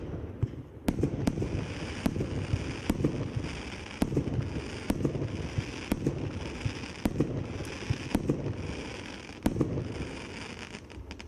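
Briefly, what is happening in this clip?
Absolute Fireworks 'Rolling Thunder' 150-shot, 30 mm firework cake firing shot after shot.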